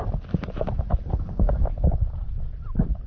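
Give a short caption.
Muffled underwater sound heard through an action camera while freediving: a steady low rumble of water moving past the camera, with irregular sharp clicks and knocks.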